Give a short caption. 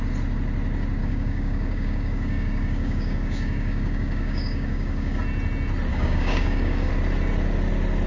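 A London bus's engine idling steadily, heard from inside the bus while it stands still.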